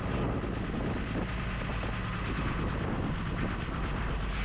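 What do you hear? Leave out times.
Truck engine running steadily while the truck is driven.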